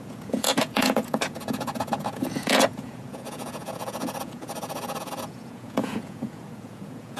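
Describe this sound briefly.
Graphite pencil sketching on paper: soft, irregular scratching of short pencil strokes.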